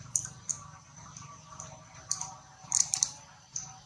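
A baby long-tailed macaque feeding in dry leaf litter: a string of sharp, irregular little crackles and clicks as it picks through the leaves and chews, about nine in four seconds, with a quick cluster around three seconds in.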